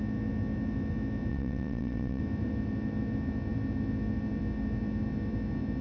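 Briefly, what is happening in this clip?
Airbus A330-300's turbofan engines running steadily at climb thrust, heard from the cabin beside the wing: an even rushing drone with a strong low hum and a thin, steady high whine.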